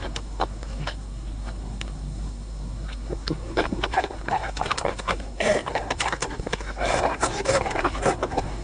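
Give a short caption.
Close-miked eating sounds: noodles slurped from a paper cup and chewed, with wet mouth clicks and breaths coming in bursts.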